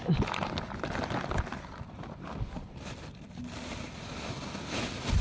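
Paper food wrapper and plastic bag crinkling and rustling as a double-wrapped packet of fried rice is opened and handled, with scattered small crackles.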